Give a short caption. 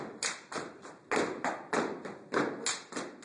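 Body percussion of a step routine: sharp hand claps and stomps on a hard floor.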